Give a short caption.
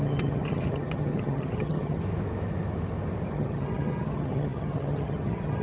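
Steady low outdoor rumble of background noise.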